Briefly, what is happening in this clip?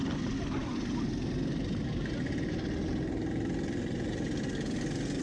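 Go-kart engines running steadily, a dense low engine drone with no revving up or down.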